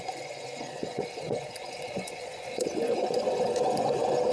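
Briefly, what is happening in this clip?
Scuba diver breathing through a regulator underwater.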